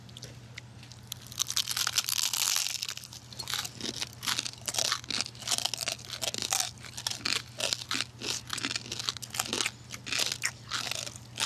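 Close-miked ASMR eating: several people biting and chewing crispy fried food right at a binaural microphone, giving dense crunching that starts about a second in and keeps going. A steady low hum runs underneath.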